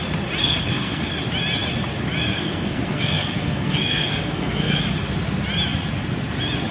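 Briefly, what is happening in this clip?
Repeated short, high chirping calls, coming in quick bouts, over a steady low rumble.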